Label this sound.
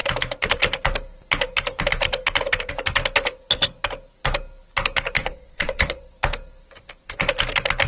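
keyboard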